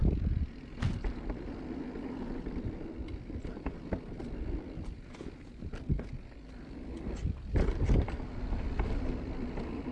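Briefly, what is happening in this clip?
Marin Mount Vision 8 mountain bike running down a dirt singletrack: tyres rolling on dirt with frequent knocks and rattles as it goes over bumps, and wind buffeting the microphone in gusts.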